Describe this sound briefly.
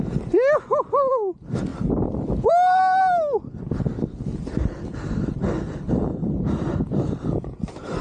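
Skis running through deep powder snow: a continuous rushing, scraping hiss with many short crunches, mixed with wind buffeting the camera microphone.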